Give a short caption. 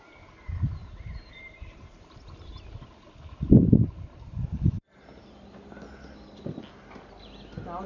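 Outdoor garden ambience: birds chirping and singing in short repeated phrases, with a few low rumbles of wind on the microphone. The sound breaks off and changes abruptly several times.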